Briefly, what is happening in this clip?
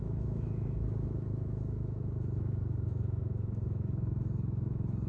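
Car engine and tyre noise heard from inside the moving car: a steady low drone.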